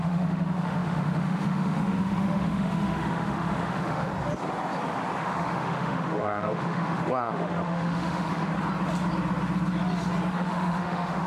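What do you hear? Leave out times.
TVR Griffith's Rover V8 running at low speed with a steady low burble as the car creeps across the forecourt into a parking spot.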